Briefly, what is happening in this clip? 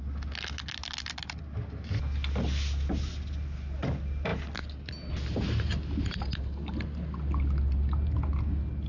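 Compact cartridge gas camping burner running with a steady low rush under a metal cook pot, while cocoa is stirred in the pot with scattered clicks, knocks and liquid sloshing.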